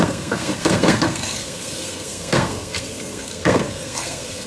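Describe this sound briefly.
Spaghetti and potato chunks sizzling in a pan of starchy pasta water while a metal fork stirs and mashes the potatoes, working the starch out to make the sauce creamy.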